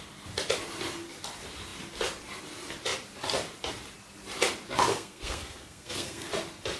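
A single training stick swishing through the air in quick strikes, often in pairs, with bare feet stepping and shuffling on a wooden floor.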